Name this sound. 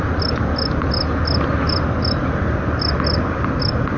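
insect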